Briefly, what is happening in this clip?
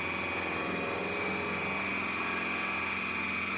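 Corded electric rotary buffer running steadily, its pad polishing bare aluminium aircraft skin to buff out light oxidation spots.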